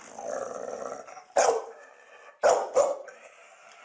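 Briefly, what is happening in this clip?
A small dog giving a run of long, wavering, pitched yowls, each bending up and down in pitch.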